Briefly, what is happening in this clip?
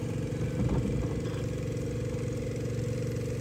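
A small engine running steadily at idle, a constant low drone.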